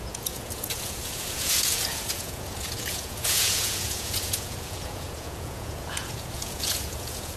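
Brush and berry vines rustling and crackling as long-handled loppers cut into them, with two louder rustling bursts about one and a half and three and a half seconds in and a few sharp clicks of the blades closing.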